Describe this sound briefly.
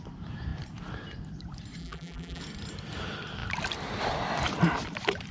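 Water sloshing around a plastic kayak with scattered small knocks and clicks of fishing gear, as a hooked trevally is played to the landing net.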